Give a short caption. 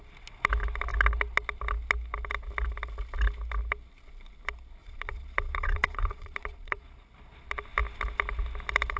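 Mountain bike descending a rough dirt trail, heard from a helmet-mounted camera: steady rattling and clattering of the bike over bumps, under heavy low wind rumble on the microphone that surges and fades with speed.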